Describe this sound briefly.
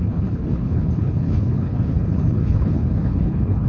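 Steady cabin noise of an Airbus A321 on final approach, heard from a window seat inside the cabin: an even low rumble of engines and airflow that barely changes.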